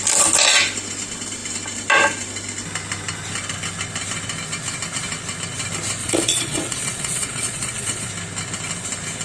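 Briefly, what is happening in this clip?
Kitchen knife chopping crisp broccoli leaf stalks on a cutting board.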